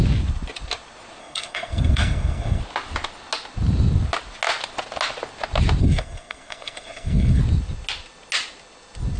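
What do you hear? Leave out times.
Handling of an HP laptop's plastic case: sharp clicks as the bottom cover is pressed and the machine is picked up, among several dull low thuds and scrapes as it is moved and set down on the bench.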